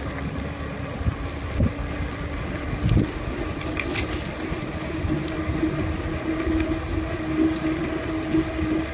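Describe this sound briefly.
Bicycle rolling over brick pavers, heard through a handlebar-mounted phone: a steady low rumble with scattered knocks and rattles as the wheels cross the bricks. A steady hum underneath slowly rises in pitch.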